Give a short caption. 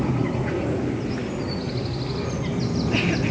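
European robin singing faintly.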